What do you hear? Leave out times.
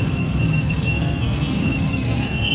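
Steady high insect drone at two pitches.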